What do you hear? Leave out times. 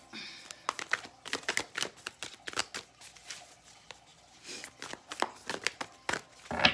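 A tarot deck being shuffled by hand: a run of quick, irregular card slaps and flicks.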